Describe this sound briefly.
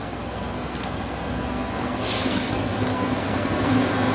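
Class 66 diesel locomotives, with their two-stroke V12 diesel engines, passing with a test train. A steady engine drone grows louder as the train approaches.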